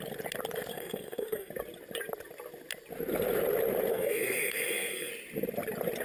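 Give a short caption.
Scuba diver's regulator breathing underwater.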